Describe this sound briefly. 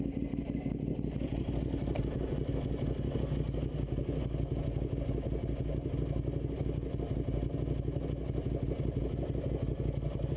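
A 2009 Ducati 848's V-twin engine idling steadily, with a metallic chattering from the engine that the owner finds strange.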